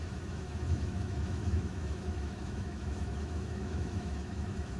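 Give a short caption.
A steady low rumbling drone with a constant hum over it, swelling slightly a couple of times.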